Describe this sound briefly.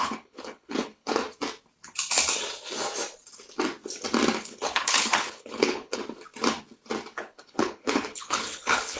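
Close-miked eating sounds of translucent jelly sweets being bitten and chewed.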